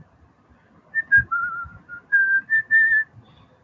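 A man whistling softly to himself: a short string of held notes stepping up and down in pitch, starting about a second in.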